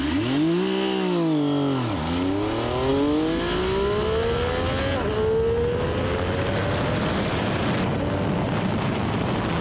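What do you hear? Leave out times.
MV Agusta F3 800's three-cylinder engine at full throttle from a standstill.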